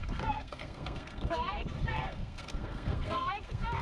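Indistinct shouted calls, short and rising and falling in pitch, coming every second or so, over low wind buffeting on the microphone and the wash of a racing rowing boat.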